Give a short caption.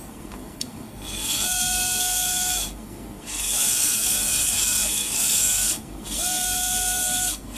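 Brushed DC gearmotor with a 20 RPM reduction gearbox running under joystick control, in four runs of whirring with short pauses between. Each run has a steady whine that rises in pitch as the motor spins up and falls as it stops.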